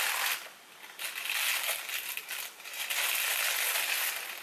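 Scissors cutting open a plastic mailer bag, the plastic crinkling and rustling irregularly, with a brief pause about half a second in.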